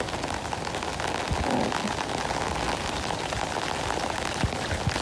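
Steady rain falling on a wet street, with many small sharp ticks of drops and a few low thumps near the end.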